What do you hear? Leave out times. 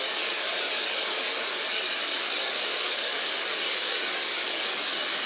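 Steady, unbroken rushing noise that holds at one level throughout, the sound of air blown by a running motor.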